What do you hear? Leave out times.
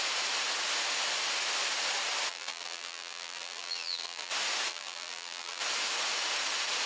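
Steady hiss of running water.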